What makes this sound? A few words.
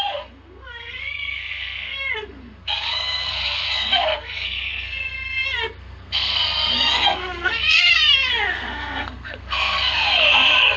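cat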